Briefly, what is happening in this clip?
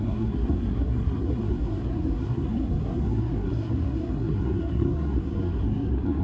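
Cabin noise over the wing of a Boeing 737 MAX 8 landing. Its CFM LEAP-1B engines and the airflow make a steady roar with a faint whine on final approach.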